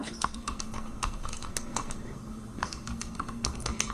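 Buttons of a TI-89 Titanium graphing calculator being pressed in a run of quick, irregular clicks, with a short pause about two and a half seconds in before more presses.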